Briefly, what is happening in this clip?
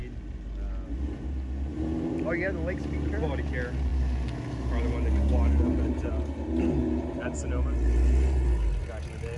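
Steady low drone of a BMW's engine and tyres heard inside the cabin while it is driven on a race track.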